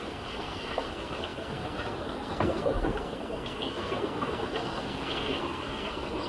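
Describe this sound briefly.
Small sea waves lapping against shoreline rocks, with now and then a louder splash.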